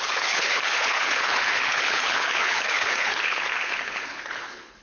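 Audience applauding, starting abruptly and dying away after about four to five seconds.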